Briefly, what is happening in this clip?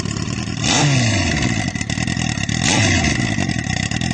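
Turbocharged Suzuki Hayabusa inline-four motorcycle engine idling.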